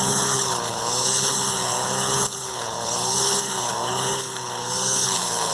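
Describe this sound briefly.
Brushcutter with a nylon line head running at high revs, cutting through tall, thick grass.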